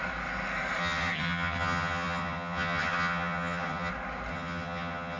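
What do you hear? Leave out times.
Ice hockey play in an indoor rink: a steady background hum broken by several sharp, echoing knocks of pucks and sticks against the ice and boards.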